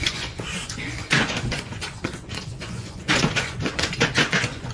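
Close-up eating sounds as curry and rice are eaten by hand from steel platters: scattered wet smacks and clicks of chewing, with a sharper click about a second in and a quick run of them a little past three seconds.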